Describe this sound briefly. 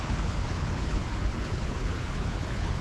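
A river in flood rushing past, a loud, steady roar of water with a strong low rumble.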